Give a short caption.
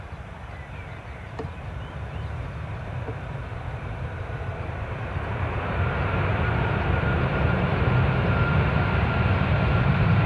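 Boeing 757 jet engines during rollout and taxi just after landing.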